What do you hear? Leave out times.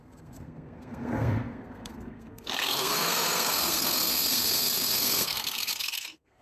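Angle grinder cutting through a rounded-off steel drop link nut on a car's suspension.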